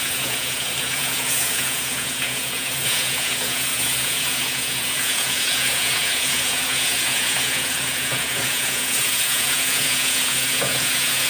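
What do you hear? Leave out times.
Slices of pork liver sizzling as they fry in oil in a metal wok, with the scrape and clink of a utensil against the pan as the slices are turned.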